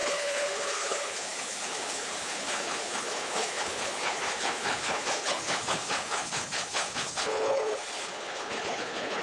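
A steam locomotive whistle holds one steady note for about two seconds over the rushing noise of the moving trains. Then a passing steam locomotive's exhaust beats fast and even, about four a second, and a second whistle with a fuller, chord-like sound blows briefly near the end.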